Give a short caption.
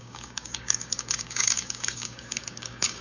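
Foil wrapper of a 2020 Panini Absolute football card pack crinkling in the hands as it is torn open.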